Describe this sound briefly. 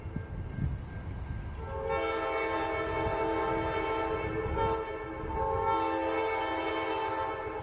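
Train locomotive horn sounding several blasts over the rumble of a moving train.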